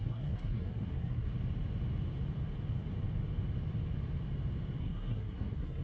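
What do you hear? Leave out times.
Steady road noise heard from inside a car cruising at highway speed: a constant low drone of tyres and engine.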